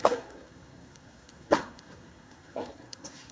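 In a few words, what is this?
axe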